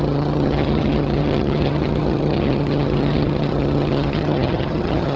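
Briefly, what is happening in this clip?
Quad (ATV) engine running under way, heard close up, its pitch slowly climbing with the throttle and dropping back several times.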